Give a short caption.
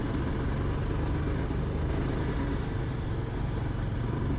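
A motor vehicle's engine running steadily, with a continuous low rumble throughout.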